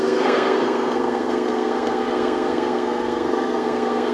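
A steady droning hum of several even tones that hold their pitch, with a few faint ticks over it.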